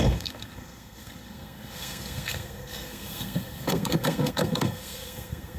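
A VW Golf's car door slammed shut: one loud thud just after the start. About four seconds in comes a quick run of sharp clicks and knocks.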